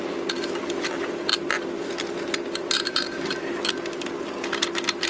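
Light metallic clinks and rattles of engine internals being handled, as the chains and crankshaft are shifted about in the Honda CBR1000F's open crankcase half, over a steady hum.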